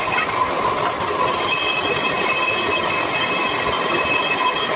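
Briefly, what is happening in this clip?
Homemade bench-mounted table saw running and ripping a wooden strip. Its loud, high whine drops out and comes back a few times as the wood is fed through.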